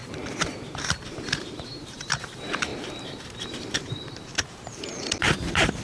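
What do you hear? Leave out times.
Multitool knife blade shaving the edges of a green wooden tree fork.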